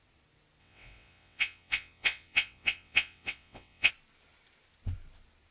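A quick run of nine sharp clicks, about three a second, followed about a second later by a single dull thump.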